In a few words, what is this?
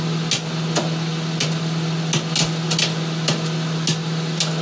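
clicks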